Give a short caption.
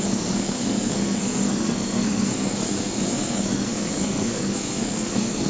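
Cirrus SR22's six-cylinder Continental piston engine and propeller droning steadily inside the cabin, holding a constant power setting on final approach, with a steady hiss over it.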